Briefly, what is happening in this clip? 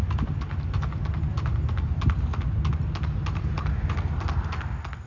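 A long gun fired again and again from the saddle of a standing horse.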